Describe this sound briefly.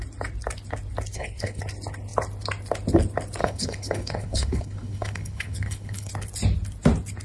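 A cat licking paste from a squeeze-tube treat: a steady run of faint, quick, irregular wet lapping clicks, with a few louder clicks.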